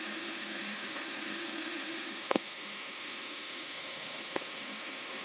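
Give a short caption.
3D printer's stepper motors driving a wire-laying head, whining in pitches that rise and fall as the head moves.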